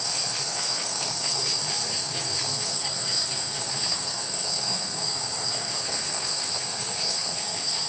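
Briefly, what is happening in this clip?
Chorus of singing insects: a steady, fast-pulsed high trill.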